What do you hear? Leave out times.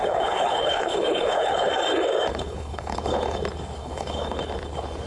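Black peppercorns being ground in a hand-turned stone quern: the upper stone rasps round on the lower one with a gritty grinding noise and scattered small clicks.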